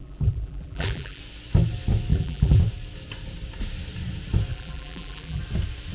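Chopped onions and bell peppers going into a hot, oil-coated pot. Sizzling starts suddenly about half a second in and keeps going steadily, with the knocks of a utensil stirring them.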